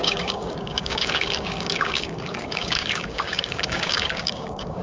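Small irregular splashes and trickling of water at the surface, many quick uneven drips and sloshes.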